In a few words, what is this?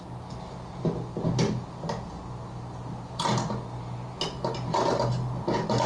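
fuel pump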